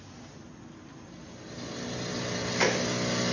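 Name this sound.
hum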